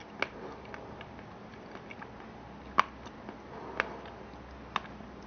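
Scattered light clicks and ticks from a glass bowl of wet, freshly rinsed strawberries: five sharper clicks spaced out over several seconds among fainter taps, over a faint low hum.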